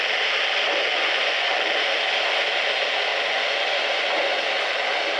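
Lionel O-scale model freight train rolling past on three-rail track, the J1e Hudson's tender and a boxcar going by, a steady hissing rush with no distinct beats.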